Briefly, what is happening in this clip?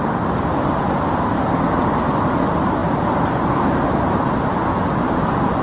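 Steady low rushing outdoor noise with no distinct events, and a few faint, short, high chirps now and then.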